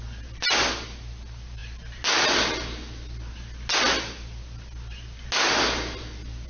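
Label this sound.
hand claps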